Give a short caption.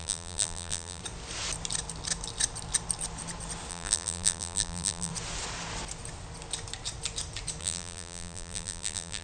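Barber's steel scissors snipping hair in quick runs of crisp snips, with brief pauses between the runs, cutting scissor-over-comb close to the ear.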